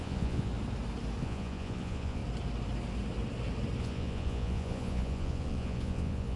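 Steady city traffic rumble on a busy street, with a city bus close by.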